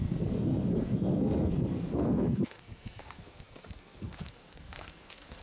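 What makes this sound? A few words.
footsteps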